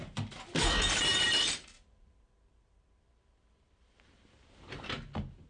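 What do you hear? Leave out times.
Glass in a picture frame breaking: a few sharp knocks.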